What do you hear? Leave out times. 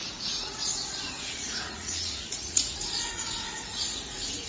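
Chickens and pigeons feeding together.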